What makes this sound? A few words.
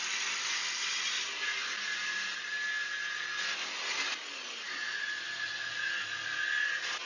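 power tool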